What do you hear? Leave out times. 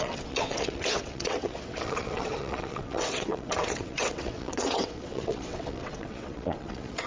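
Close-miked eating sounds: wet, irregular smacks and clicks of chewing as braised sheep-head meat is pulled off and bitten.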